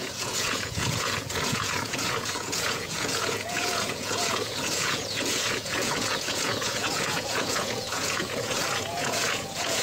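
Hand-milking a cow: jets of milk squirting into a steel bucket in a steady rhythm of short hissing strokes.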